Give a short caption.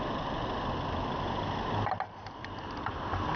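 Steady hum of city street traffic while the bicycle stands still.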